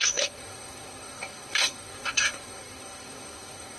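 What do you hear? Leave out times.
Scattered clicks, clinks and light knocks of small metal motorcycle gearbox parts being handled and tapped on a table.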